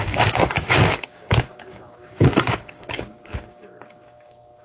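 Foil hockey card packs crinkling and rustling as they are handled and pulled from a cardboard hobby box, in a few short bursts, mostly in the first three seconds.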